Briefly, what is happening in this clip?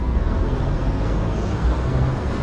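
Road traffic on a city street.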